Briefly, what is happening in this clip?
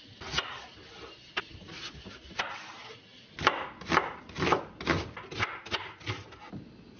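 Kitchen knife slicing daikon radish and onion on a wooden cutting board.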